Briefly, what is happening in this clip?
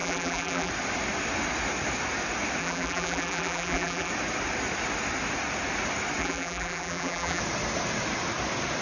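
Marymere Falls, a forest waterfall, rushing steadily as it pours into its plunge pool.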